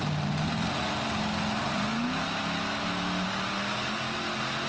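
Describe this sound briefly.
Competition pulling tractor's engine at full throttle while pulling the sled.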